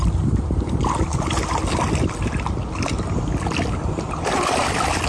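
Water splashing and sloshing as a hooked small shark thrashes at the surface beside the boat, with a louder splash of about half a second near the end. Wind rumble on the microphone runs underneath.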